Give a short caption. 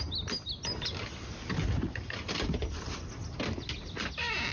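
Footsteps and knocks on a porch doormat, a dozen or so short sharp hits scattered through.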